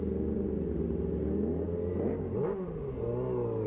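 Yamaha R6 inline-four sport-bike engine at low road speed, heard from on board, its pitch wavering with small throttle changes. The revs dip briefly and then rise again about two and a half seconds in.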